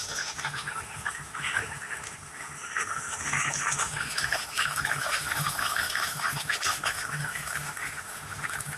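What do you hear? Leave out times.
Thick spinach and dhal curry bubbling in the pot as it simmers, a wet popping and gurgling.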